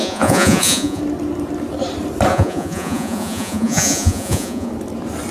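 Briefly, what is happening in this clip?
Fidget spinners clattering on a hardwood floor as they are spun and knocked into each other.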